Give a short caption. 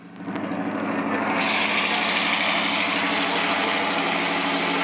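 An engine running steadily at constant speed, with no revving.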